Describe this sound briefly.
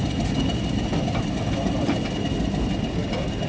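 Passenger coaches rolling past close by behind a departing Class 31 diesel locomotive: a steady low rumble of wheels on the track, with a few light clicks, over the running of a diesel engine. The sound slowly fades.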